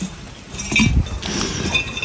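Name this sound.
glass jar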